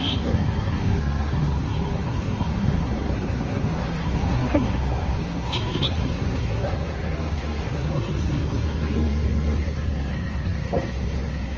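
Roadside street ambience: a steady low rumble of traffic and motorcycles on the road, with faint voices in the background.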